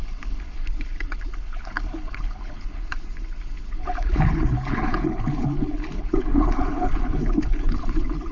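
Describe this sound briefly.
Muffled underwater water noise picked up by a GoPro in its waterproof housing.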